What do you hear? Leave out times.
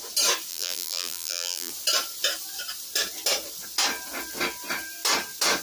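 A utensil scraping and knocking irregularly against a metal pan as chopped onion is stirred, with a light sizzle of the onion frying in hot oil.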